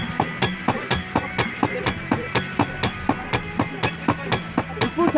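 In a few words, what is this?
hammer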